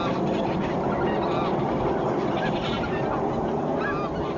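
Flock of snow geese calling: many short, high honks overlapping throughout, over a steady din of more distant calls from the flock.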